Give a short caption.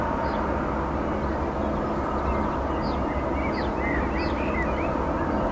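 Small birds chirping and singing, many short high calls scattered throughout, over a steady low background hum.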